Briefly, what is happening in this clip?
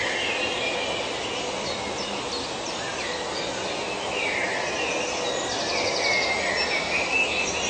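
Nature ambience: many birds chirping and calling on and off over a steady background hiss.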